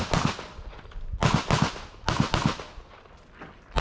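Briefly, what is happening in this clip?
Semi-automatic pistol fired in competition: shots come in quick pairs and short strings, with brief pauses between groups as the shooter moves between positions.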